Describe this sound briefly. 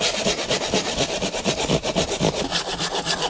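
Hand saw cutting through the trunk of a small tree with rapid back-and-forth strokes, the teeth rasping through the wood, with a few brief pauses between runs of strokes.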